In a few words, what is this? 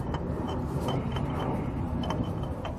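vehicle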